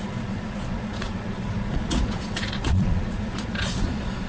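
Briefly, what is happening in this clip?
Scattered clicks, knocks and light rattles of a 1/10-scale nitro RC short-course truck being handled and turned over on a workbench.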